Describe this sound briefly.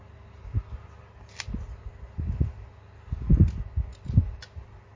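Hands handling a disassembled smartphone frame and small parts on a desk: scattered light clicks and taps, with a few soft low thumps.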